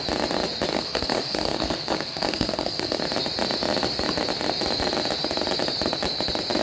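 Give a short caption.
Consumer firework battery firing a rapid, unbroken stream of shots and crackling bursts.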